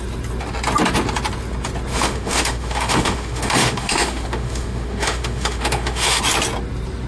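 Irregular clicks, knocks and light rattles of plastic and sheet-metal parts handled by hand inside an open printer chassis. The loudest knocks come about half a second in and around three and a half seconds in.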